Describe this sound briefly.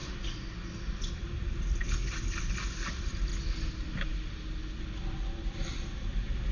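Electric go-kart's motor whining at a steady pitch that rises and falls slightly with speed, over a heavy low rumble of the kart running on the concrete track, with a few light clicks and knocks from the chassis.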